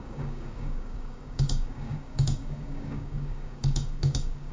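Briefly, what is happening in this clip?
Scattered computer clicks, often two or three close together.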